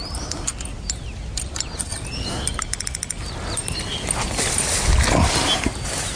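Footsteps of someone wading and pushing through wet riverbank growth, with scattered clicks and snaps. The rustle grows louder from about three and a half seconds in, with one heavier step near the end.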